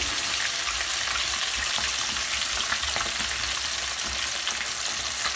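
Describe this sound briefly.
Flour-coated chicken deep-frying in hot oil: a steady sizzle full of fine crackles from the bubbling oil.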